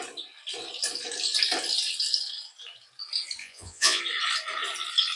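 Lauki koftas sizzling in hot oil, in two loud surges, one about half a second in and one about four seconds in. A metal spoon clicks against the pan at the start, and there is a dull thump just before the second surge.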